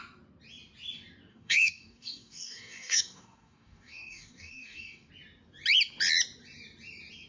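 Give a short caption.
Cockatiel calling repeatedly while held and handled for a DNA sample.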